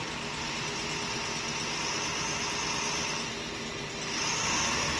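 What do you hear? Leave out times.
MAN D0826 LOH inline six-cylinder diesel engine of a MAN Lion's Classic city bus running on the move, heard from inside the passenger cabin.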